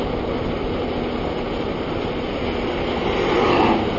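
CVT scooter riding along at road speed, its engine running steadily under heavy wind rush on the microphone.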